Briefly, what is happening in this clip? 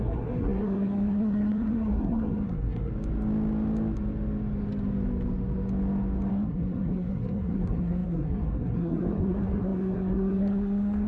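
Car engine under hard acceleration, heard from inside the cabin. Its pitch climbs through each gear and drops back at the shifts, several times.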